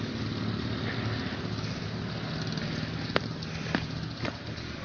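Motorbike engine running with a steady low hum, with three sharp clicks about midway.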